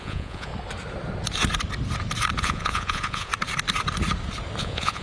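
Close, irregular crunching and rustling scrapes from the angler moving about on a gravelly, shell-strewn beach: shoes on the shells and clothing rubbing near the microphone. They begin about a second in, over a low wind rumble.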